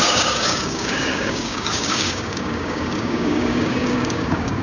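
Rustling, crinkling handling noise for about the first two seconds, then a faint low steady hum.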